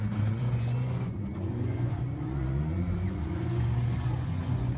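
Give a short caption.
Several demolition derby cars' engines running close by, revving so the pitch keeps rising and falling.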